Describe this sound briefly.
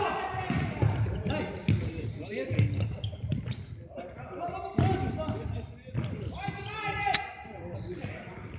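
Futsal ball being kicked and bouncing on a sports-hall floor, echoing in the large hall, with voices calling out.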